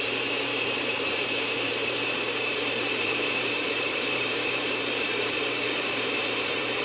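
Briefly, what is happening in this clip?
HOMEJOY 5-speed electric hand mixer running steadily with its single wire whisk, beating two raw eggs in a stainless steel bowl: a loud, even motor whine with scattered faint clicks.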